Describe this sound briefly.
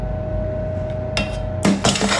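Hot gold bar knocked out of an iron ingot mold and dropped into a stainless steel bowl of water to quench: a few light clinks, a sharp metallic clank.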